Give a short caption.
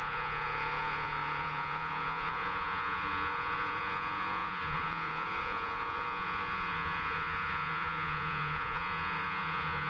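Motorcycle engine running at track speed.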